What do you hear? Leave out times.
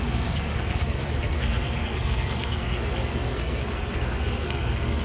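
Insects trilling steadily outdoors: one continuous high-pitched tone over a low, even background rumble.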